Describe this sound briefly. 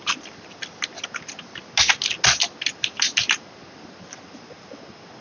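Typing on a computer keyboard: short runs of keystrokes.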